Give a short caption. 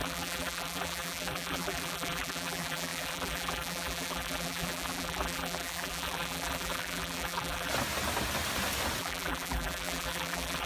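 Heavy hailstorm: golf-ball to quarter-sized hailstones pelting the ground, plants and parked cars in a dense, steady clatter of countless small impacts.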